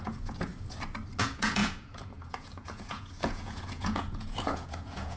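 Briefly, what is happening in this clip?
Hands handling a black box with a foam insert and a plastic graded-card slab: a few sharp clacks.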